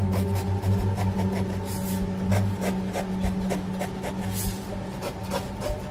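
Mechanical pencil lead scratching on sketch-pad paper in a quick, irregular series of short strokes, faint.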